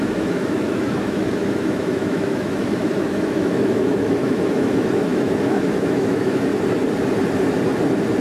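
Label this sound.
airliner cabin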